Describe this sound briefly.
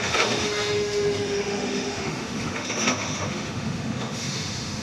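Automatic PET bottle blow molding machine running.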